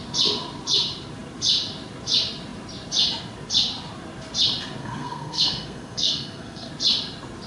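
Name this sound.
chirp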